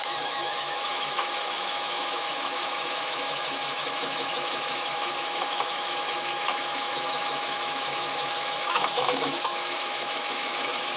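Protomaker Sprint FDM 3D printer mid-print, its stepper motors running with a steady whirring whine as the print head and bed move, with a few sharp clicks along the way.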